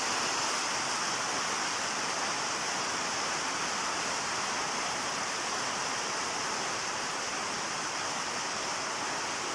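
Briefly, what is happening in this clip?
Steady rain falling on a roof.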